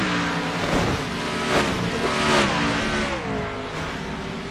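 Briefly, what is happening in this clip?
Race car engine with its revs falling in several stepped drops, with brief loud blips between the drops.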